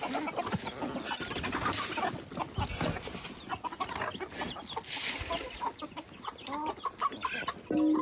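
A flock of backyard chickens clucking as they feed on scattered grain, with many short clicks and rustles and one loud call a little past seven and a half seconds in.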